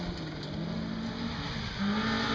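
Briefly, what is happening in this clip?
1400 cc-class rally car engines driven hard on a gravel stage, the engine note repeatedly climbing and dropping through gear changes and lifts as the cars come past.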